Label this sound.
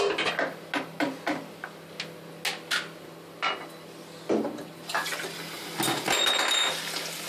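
dishes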